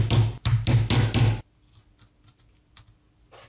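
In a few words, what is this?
drill press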